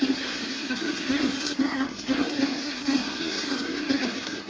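NeoDen4 desktop pick-and-place machine running: the placement head's gantry motors whirr in short, rapid pulses as it moves over the LED board, with occasional light clicks.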